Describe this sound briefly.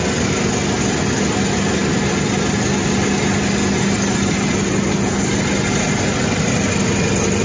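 Timesaver single-belt wide belt sander with a 20 hp motor running steadily, giving an even, unbroken machine hum with a low drone.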